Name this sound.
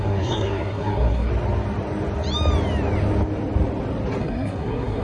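kitten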